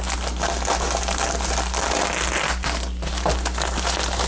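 Plastic bubble mailer being cut open and pulled apart by hand: its plastic crinkles and tears in irregular bursts, loudest about two seconds in.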